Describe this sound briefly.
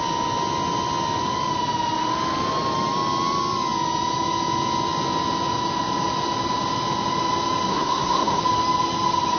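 Micro FPV quadcopter's brushless motors and propellers whining steadily in flight, a high buzz with overtones.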